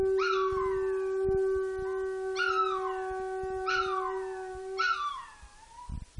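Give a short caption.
Conch shell trumpet blown in two long steady notes.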